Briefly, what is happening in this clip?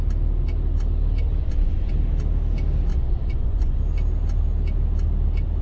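Steady low rumble of a moving car heard from inside the cabin.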